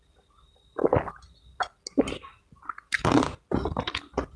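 Close-miked eating sounds: a few gulps of a milky drink from a glass jar, then wet chewing of food.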